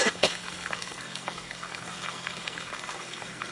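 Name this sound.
cough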